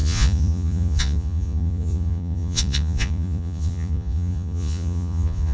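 Light metallic clicks and clinks of a bolt and hand tool being handled in an engine bay: a few scattered clicks, with a sharp pair about two and a half seconds in, over a low steady background rumble.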